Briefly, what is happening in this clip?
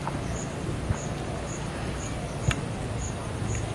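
Outdoor ambience by a pond.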